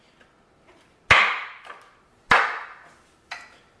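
Hand blows knocking the wooden seat front of a rocking chair into its mortise-and-tenon joints: two sharp knocks about a second apart, then a lighter one near the end.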